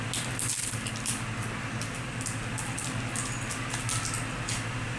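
Small plastic sweet wrapper of a Nano Nano Milky candy crinkling as it is unwrapped by hand. The crackles come thickest in the first second or so, then thin out to scattered crackles.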